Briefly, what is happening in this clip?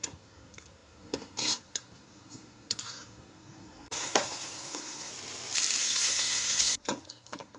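Cooking sounds: a spoon and masher clinking and scraping against a metal pot while stirring curry and mashing boiled potatoes. Two stretches of sizzling come from frying.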